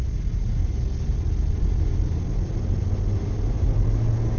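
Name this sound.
car interior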